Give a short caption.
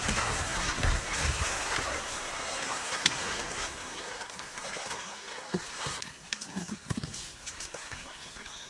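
Kayak running down a creek riffle: rushing water and splashing around the hull.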